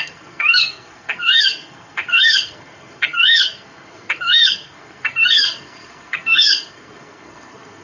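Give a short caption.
Indian ringneck parakeet squawking: a few short chirps and clicks.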